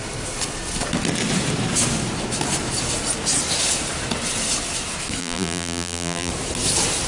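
Aikido breakfalls: bodies and hands slapping onto judo mats, one loud slap about a second in and two lighter ones a little after five seconds. Between them is soft rubbing and shuffling on the mats.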